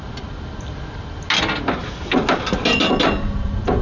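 Metal clicks, knocks and clinks from a stainless Camp Chef outdoor camp oven being handled: its door and controls worked while someone hunts for the ignition before lighting it. A sharp clatter about one and a half seconds in is followed by a quick run of knocks, with two more near the end, over a low rumble.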